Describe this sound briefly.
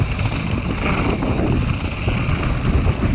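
Mountain bike ridden down a dirt bike-park trail, heard as wind buffeting the microphone over a steady rumble of tyres and bike, with scattered knocks from bumps along the way.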